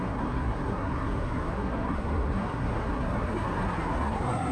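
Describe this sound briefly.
Steady road traffic noise, with cars going by.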